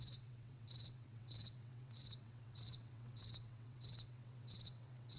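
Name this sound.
cricket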